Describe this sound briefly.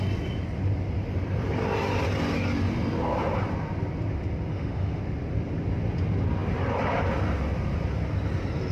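Toyota Wigo driving, with engine and road noise.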